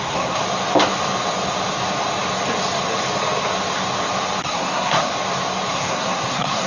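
Steady electrical hiss and hum from a sound system, with a sharp knock about half a second in and a softer one about four and a half seconds in as a microphone cable is handled. Faint wavering tones come in near the end.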